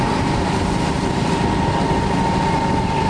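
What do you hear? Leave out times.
Honda commuter motorcycle engine running steadily while ridden.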